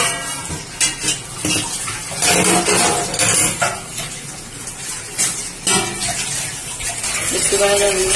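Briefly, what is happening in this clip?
A metal spatula scrapes and clatters around a wok of prawns in masala while the food sizzles, as the watery gravy is cooked down until nearly dry.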